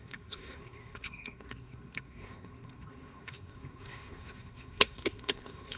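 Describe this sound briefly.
People eating rice with their fingers from a clay pot: scattered small clicks and smacks of chewing and handling the food.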